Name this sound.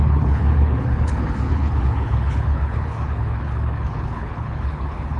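vehicle engine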